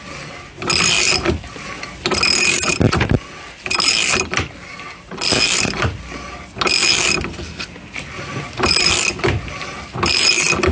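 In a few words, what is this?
ratchet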